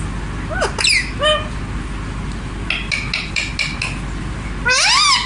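Rose-ringed parakeet calling. It gives a couple of short calls about a second in, then six quick sharp chirps in a row, then a loud rising-and-falling screech near the end.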